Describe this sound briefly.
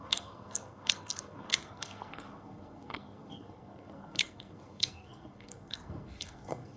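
Close-miked mouth sounds of biting and chewing soft mango jelly, with scattered sharp wet clicks and smacks.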